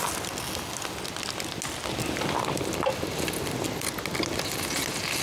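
Campfire crackling, with several sharp pops scattered through it and a soft rustle in the middle.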